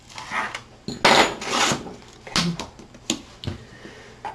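Handling noises on a paper-covered chipboard box: a loud scraping rub about a second in, then several sharp clicks and taps, as of a metal hand tool worked along the paper and set down on a tabletop.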